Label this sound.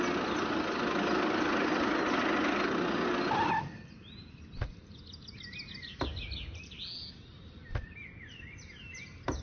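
toy tractor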